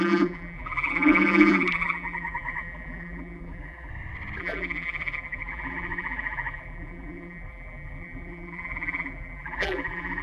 Belleplain State Forest, Woodbine, NJ, USA - frog lek
gray tree frogs, bullfrogs, green frogs and spring peepers recorded in a small pond located on the fringe of Belleplain State Forest. Fostex fr=2le with AT3032 mics